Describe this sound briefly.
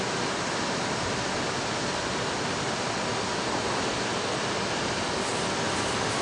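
Steady rushing noise of a Shinkansen train at the platform, with a faint steady hum under it.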